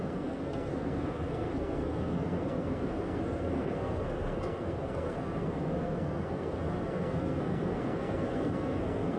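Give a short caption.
Toyota 4Runner crawling up a rocky, leaf-strewn dirt trail: engine and tyres rolling over dirt and stones make a steady rumble.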